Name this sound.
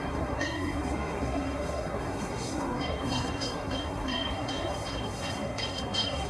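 traffic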